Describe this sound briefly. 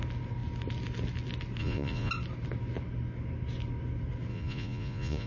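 A puppy tussling with a plush toy on a blanket: soft rustling, scratching and light taps.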